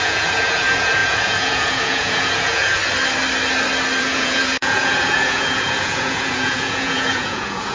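Hair dryer blowing steadily: a rushing noise with a faint whine, broken for an instant about four and a half seconds in.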